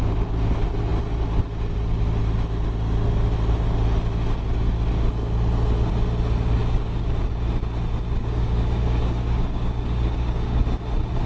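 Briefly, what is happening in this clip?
BMW R1200RT's flat-twin boxer engine droning steadily at cruising speed, under a constant rush of wind and road noise.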